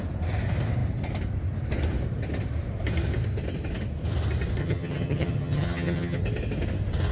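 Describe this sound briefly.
CSX double-stack container train passing close by at speed, its wheels rumbling and clicking steadily over the rail joints.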